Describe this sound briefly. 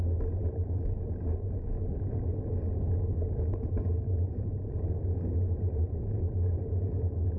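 Steady wind rumble on a moving bicycle-mounted action camera's microphone, with road noise from the ride. The sound is deep and continuous, with a faint steady hum higher up.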